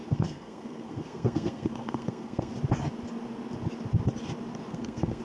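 Embroidery needle piercing fabric stretched taut in an embroidery hoop and thread being pulled through: a series of short soft taps roughly every second, over a faint steady hum.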